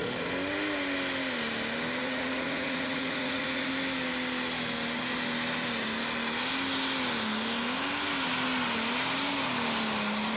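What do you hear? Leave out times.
John Deere Pro Stock pulling tractor's single-turbo diesel engine at full throttle during a pull.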